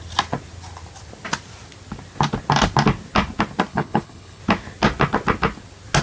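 An ink pad is dabbed repeatedly onto clear polymer stamps to ink them: a few scattered clicks, then fast runs of light taps starting about two and a half seconds in and again in the last second and a half.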